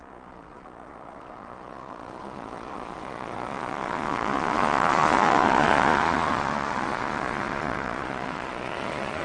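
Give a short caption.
Boeing 737 jet airliner on low final approach, its engines growing from a distant rush to a steady loud roar with a high whine that shifts in pitch as it passes close overhead.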